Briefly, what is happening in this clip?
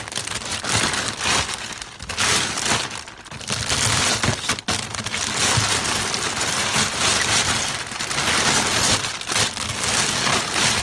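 Zip-lock plastic bags crinkling and rustling as a hand digs through a bucket of bagged fingerboards, in irregular bursts with a few sharp clicks.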